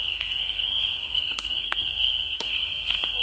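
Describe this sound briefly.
Chorus of many spring peepers: a dense, steady, high-pitched peeping that never lets up. Over it come scattered sharp pops and crackles of a wood campfire.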